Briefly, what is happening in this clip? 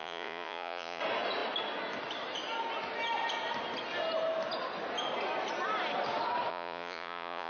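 Live basketball play in an echoing arena: the ball bouncing on the hardwood court, short sneaker squeaks, and the murmur of the crowd and players' voices.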